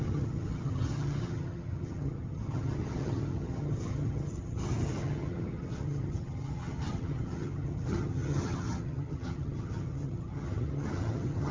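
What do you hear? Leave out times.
A loud motorsport engine runs throughout, revving up and down repeatedly, with many sharp cracks over it.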